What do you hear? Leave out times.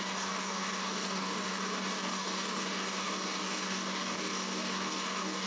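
Woodturning lathe running while a turning tool cuts a spinning blank of epoxy resin with embedded cassette tape.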